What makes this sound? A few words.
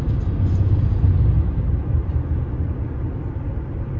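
car interior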